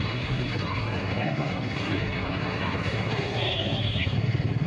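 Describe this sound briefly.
Busy street ambience: a steady rumble of road traffic with several short vehicle horn toots and voices in the background.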